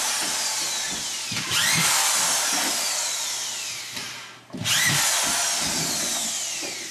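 Corded drywall screw gun driving screws along the bottom edge of a drywall sheet. The motor whines up sharply about one and a half seconds in and again about four and a half seconds in, each time winding down slowly with a falling pitch, and revs up once more right at the end.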